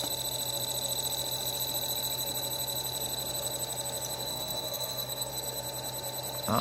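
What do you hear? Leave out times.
Cut-open refrigerator compressor, a small single-cylinder piston pump, turning slowly at about 8 Hz on a variable-frequency drive: a steady electric motor hum with a thin high whine, running with no oil and no valve reeds, near the speed where it stalls.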